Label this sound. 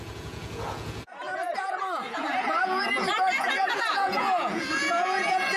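woman's voice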